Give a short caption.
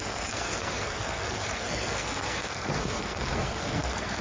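Thick ribeye steak sizzling on a camp stove grill.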